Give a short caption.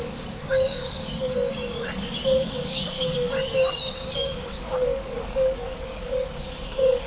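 Natural outdoor ambience: many birds chirping and calling, some in quick high runs, over a steady background chorus of rapid low pips.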